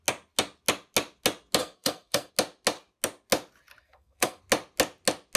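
Hammer striking a steel punch set in the notch of a 7-speed bicycle freewheel's outer bearing cone, to knock the threaded cone loose. The strikes are sharp metal-on-metal taps at a steady pace of about three a second, with a short pause around four seconds in before they resume.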